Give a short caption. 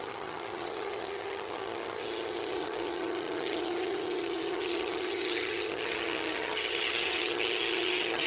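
Steam locomotive whistle held in one long, steady chord.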